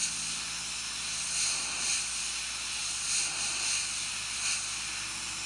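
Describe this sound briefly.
Airbrush spraying white paint, its air valve turned down to a lower pressure: a steady hiss of compressed air with small swells in level as it sprays.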